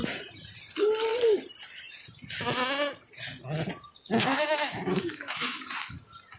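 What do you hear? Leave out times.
Goat bleating.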